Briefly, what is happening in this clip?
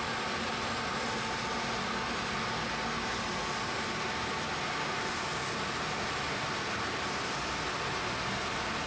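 C.R. Onsrud 145G18 CNC router running as it machines 2 mm acrylic sheet: a loud, steady machine noise.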